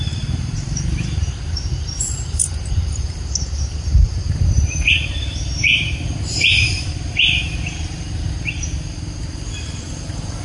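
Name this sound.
bird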